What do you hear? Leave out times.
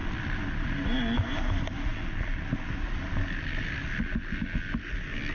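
Motocross dirt bike engine heard onboard at race pace, revving up and down as the throttle opens and closes, its pitch rising and falling.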